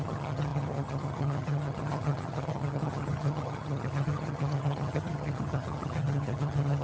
Rummelsburger See, Berlin, Deutschland - Tretboot
ride on a pedal boat, on the river Spree.
(Sony PCM D50 120°)
Berlin, Germany, 10 June 2012, 12:40